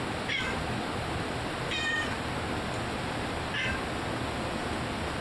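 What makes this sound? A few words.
cat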